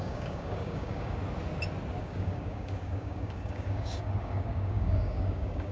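Steady low rumble and murmur of a busy exhibition hall with distant voices, heard from inside a parked camper van, with a few light clicks and knocks and a short hiss about three and a half seconds in.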